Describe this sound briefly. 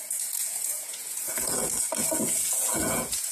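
Omelette sizzling in hot oil in a frying pan while a spatula scrapes and knocks against the pan, breaking up and turning it.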